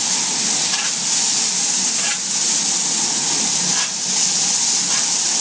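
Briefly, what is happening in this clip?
Steady, loud hiss of air being drawn into a sewer-cleaning vacuum hose.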